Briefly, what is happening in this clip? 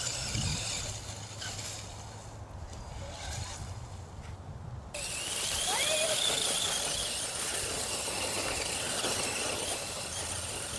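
Redcat Volcano EPX 1/10-scale electric RC monster truck's motor and gears whining, the pitch rising and falling over and over as the throttle is worked.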